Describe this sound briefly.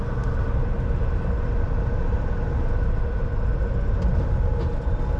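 Volvo semi-truck driving, its engine and road noise making a steady low rumble with an even drone.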